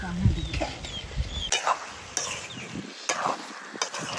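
A wooden spoon stirring chunks of stingray in a metal cooking pot, knocking against the pot four times with short sharp clacks.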